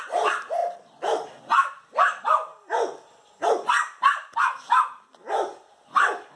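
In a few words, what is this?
dog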